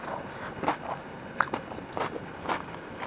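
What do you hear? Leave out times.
Close-miked chewing and wet mouth smacks and clicks of a person eating chicken biryani by hand.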